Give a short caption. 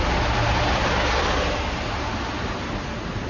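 Diesel freight locomotive passing at low speed.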